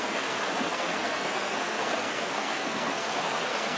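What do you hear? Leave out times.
Small waterfall pouring into a rocky pool: a steady, even rush of falling water.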